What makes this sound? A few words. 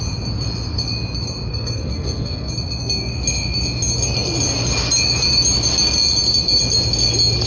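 bell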